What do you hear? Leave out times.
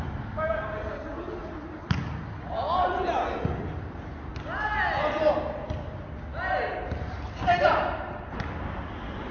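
A jokgu rally: the ball thuds off players' feet and bounces on the artificial turf now and then. Players shout and call to each other throughout.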